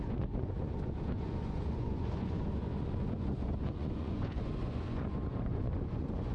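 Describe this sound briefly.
Onboard sound of a rental go-kart racing: its engine running hard under load, mixed with wind rushing over the camera microphone, steady and loud throughout.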